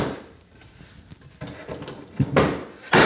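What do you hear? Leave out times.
Wood panels knocking and scraping as a plywood piece is handled and set in place.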